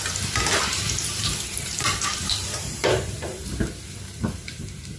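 Pappadam pieces sizzling as they deep-fry in hot coconut oil in a wok, stirred and scooped with a wire-mesh strainer ladle that clicks against the pan a few times. The sizzle grows fainter toward the end as the pieces are lifted out of the oil.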